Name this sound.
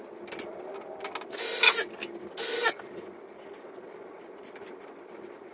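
electric screwdriver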